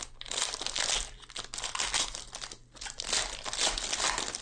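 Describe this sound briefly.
Foil trading-card pack crinkling and tearing as it is ripped open.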